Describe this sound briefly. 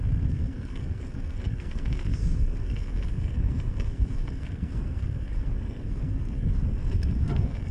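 Wind rushing over the microphone and the rumble of a mountain bike's tyres rolling fast over bumpy grass, with a few short sharp rattles.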